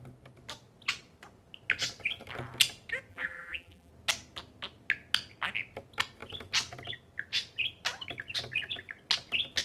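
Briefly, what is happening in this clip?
Two budgerigars chirping and chattering in quick short calls, with many sharp clicks mixed in.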